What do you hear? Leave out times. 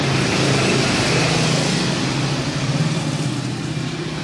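A motor engine running steadily with a low hum and a hiss.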